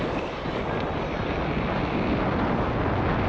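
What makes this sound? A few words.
drift trike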